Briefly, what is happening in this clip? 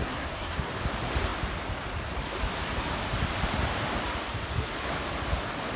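Small sea waves washing onto a sandy shore.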